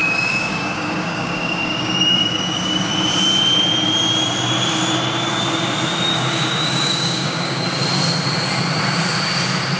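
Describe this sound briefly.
Military helicopter running close by.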